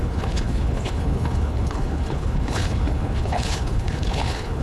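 Footsteps on concrete outdoor steps: a few soft scuffs and taps, mostly in the second half, over a steady low rumble of outdoor air on the microphone.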